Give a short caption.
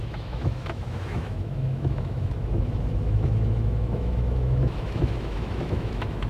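Inside a vehicle driving on a wet road: a steady low engine and tyre rumble with the hiss of wet tyres and rain, and scattered small ticks and taps.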